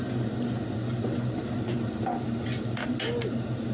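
Steady low hum with scattered sharp clicks and clinks.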